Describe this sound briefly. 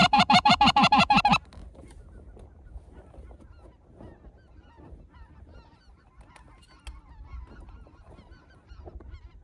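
Goose honking.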